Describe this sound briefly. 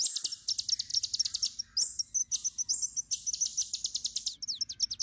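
Van Hasselt's sunbird (kolibri ninja) singing in long, rapid, high-pitched trills of sharp ticking notes, broken by short pauses.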